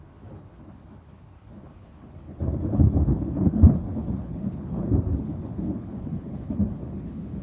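Thunder: quiet at first, then a deep rumble breaks in about two seconds in, with its loudest clap about a second later, and rolls on for several seconds while slowly fading.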